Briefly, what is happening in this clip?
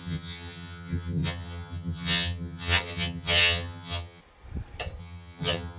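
Chipping hammer knocking slag off fresh stick welds on small metal strips.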